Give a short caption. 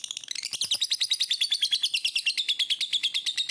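Lovebird calling: several short, sharp chirps.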